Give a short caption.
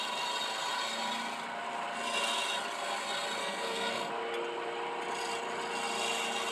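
Electric wood lathe running with a steady hum while a hand-held turning chisel cuts a spinning teak table leg.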